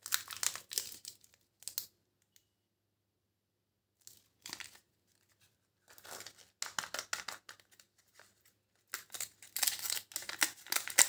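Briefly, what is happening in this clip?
Foil and plastic wrappers crinkling and tearing as surprise chocolate eggs and their toy capsules are unwrapped by hand.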